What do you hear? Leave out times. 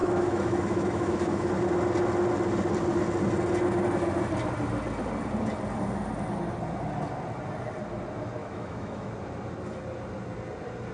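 DoAll vertical band saw running, its variable-speed pulley drive being sped up.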